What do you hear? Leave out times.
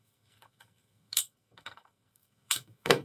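Side cutters snipping cable ties, and plastic radiosonde casings and a wooden stick clicking and knocking as they are handled: a string of scattered sharp clicks.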